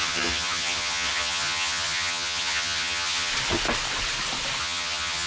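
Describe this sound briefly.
Steady rush of running water in a rocky cave-gorge.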